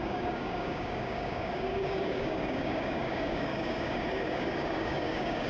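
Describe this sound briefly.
W7 series Shinkansen train arriving at the platform, a steady rumble of wheels and running gear as the cars roll in alongside, with a faint low hum over it.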